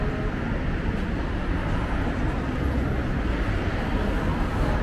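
Steady city street noise with a deep traffic rumble.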